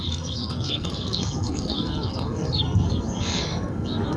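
Birds chirping and singing, over a faint trickle of water draining from a small live-steam locomotive's boiler and tank onto gravel ballast. A soft bump about three seconds in.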